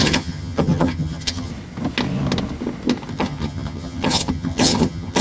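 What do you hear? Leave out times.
Ratcheting 8 mm wrench clicking as it backs out the bolts that hold the grab handle to the A-pillar.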